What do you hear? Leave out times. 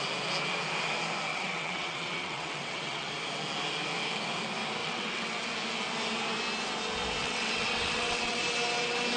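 Racing go-kart engines running at high revs, their pitch rising and falling as the karts accelerate and brake through corners.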